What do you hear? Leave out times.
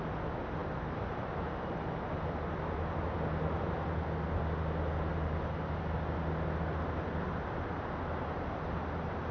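Passenger train cars rolling past close by: wheels clicking over rail joints with a low rumble that builds.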